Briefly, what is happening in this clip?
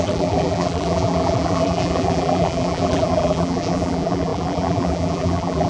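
MTR Tung Chung line A-Train running at speed, heard from inside the passenger car.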